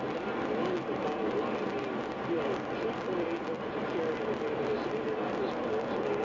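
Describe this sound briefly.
Steady road noise inside a car's cabin at highway speed, with a muffled voice talking underneath.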